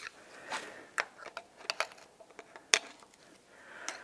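Irregular light metallic clicks and taps of a screwdriver working against the threaded bearing retaining ring on a Landcruiser 60 Series rear wheel hub, while the ring's locking-pin holes are being lined up.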